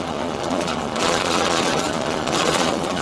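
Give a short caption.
Running noise of the Limited Express Sonic, an electric train, heard from inside a passenger car: a steady rumble of wheels on rail.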